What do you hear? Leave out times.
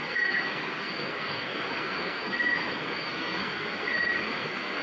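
Night-time outdoor chorus: a steady high-pitched insect trill.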